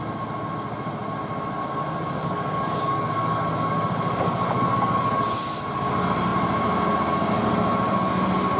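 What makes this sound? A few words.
train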